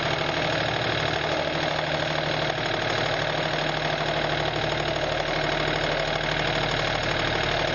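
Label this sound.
tractor engine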